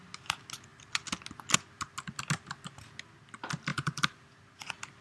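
Typing on a computer keyboard: a run of quick, irregular keystrokes as a word is typed into a text field.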